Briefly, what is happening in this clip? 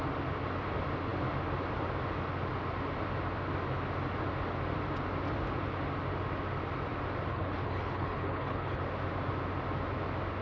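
Steady road noise of a car driving at highway speed: tyre and wind noise over a low, even hum, unchanging throughout.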